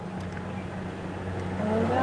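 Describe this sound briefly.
Steady low hum of an idling car, heard from inside its cabin.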